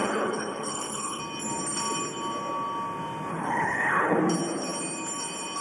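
Bells ringing at the elevation of the chalice during Mass, holding several steady ringing tones. A brief downward-sliding sound comes about three and a half seconds in.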